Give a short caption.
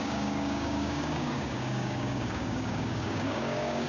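Monster truck engines running and revving, the pitch rising and falling.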